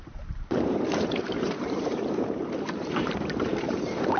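Water lapping and splashing against an inflatable boat. It starts suddenly a little under a second in and then goes on as a steady wash with small scattered splashes.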